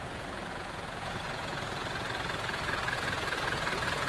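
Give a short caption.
Truck engine running steadily, slowly getting a little louder.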